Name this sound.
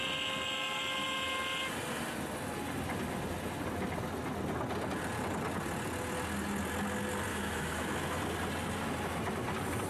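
vehicle horn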